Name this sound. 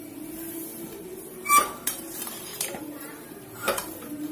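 spoon and pot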